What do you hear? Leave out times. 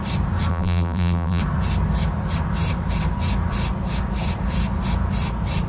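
Aerosol spray paint can hissing in short spurts as golden-yellow paint is sprayed onto a stainless steel tumbler.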